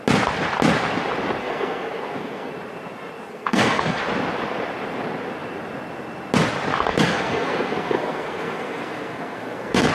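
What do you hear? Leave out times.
Morena Fireworks aerial shells bursting in a slow series.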